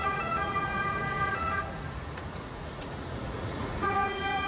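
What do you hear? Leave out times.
Ambulance two-tone siren, stepping back and forth between a higher and a lower pitch, over traffic noise.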